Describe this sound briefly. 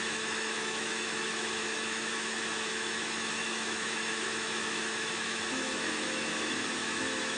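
Countertop blender running, pureeing roasted red peppers and liquid into a thick coulis.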